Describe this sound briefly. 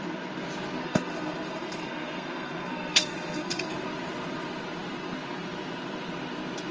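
Steady fan hum.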